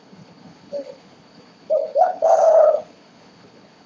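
Spotted dove cooing: one short soft note about a second in, then a quick phrase of two short notes running into a longer final note.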